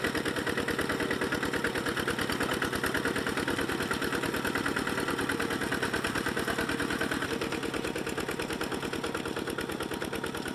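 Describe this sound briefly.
Single-cylinder diesel engine of a two-wheel walking tractor running steadily with an even chugging pulse while it pulls a plow through mud.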